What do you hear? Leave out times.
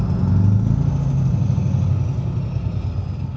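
Scania 164L 580 V8 diesel truck with a loud, open-piped exhaust, driving through town: the engine's revs rise and drop several times.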